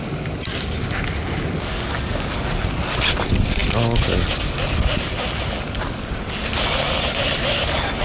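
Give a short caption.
Wind rumbling on the microphone, with a few sharp handling clicks.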